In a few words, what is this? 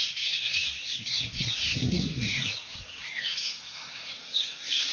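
birds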